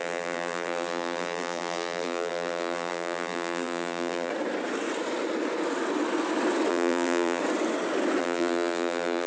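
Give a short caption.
Kisan Kraft SPR-1205P walk-behind paddy reaper with a 4.5 HP petrol engine running at full throttle while its cutter bar cuts standing rice.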